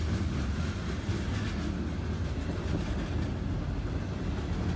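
Covered hopper cars of a CSX freight train rolling past, a loud steady rumble of steel wheels on rail with faint clicks as the wheels cross the rail joints.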